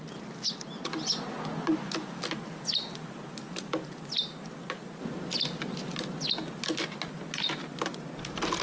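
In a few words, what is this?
sparrow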